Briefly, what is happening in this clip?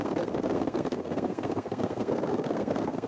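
Strong sea wind buffeting the microphone: a loud, gusting rumble.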